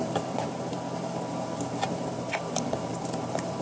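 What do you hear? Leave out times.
Kitchen knife slicing raw pork on a wooden cutting board.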